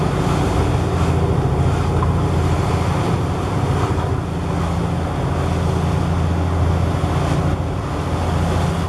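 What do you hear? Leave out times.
A boat's engine running with a steady low drone, under wind buffeting the microphone and the noise of water, as on a ferry crossing.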